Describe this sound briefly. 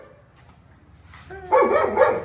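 A dog vocalising in two short bursts of whining yips.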